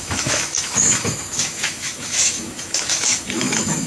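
A pet dog playing with its toy: scattered short clicks and small irregular noises.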